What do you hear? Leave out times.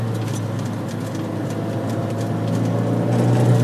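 Renault Megane R26's turbocharged four-cylinder engine heard from inside the cabin at track pace. Its note climbs steadily under acceleration and falls back several times as the driver lifts off or changes gear, over steady road and wind noise.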